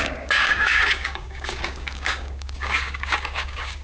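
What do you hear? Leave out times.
Hard plastic parts being handled: a short rustle.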